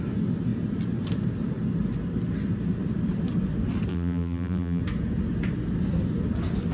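Steady low hum of a fan-driven kitchen appliance running, with a few light clicks and one sharper click near the end.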